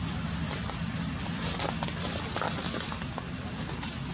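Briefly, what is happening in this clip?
Outdoor ambience: a steady low hum like a motor running, under a high steady hiss.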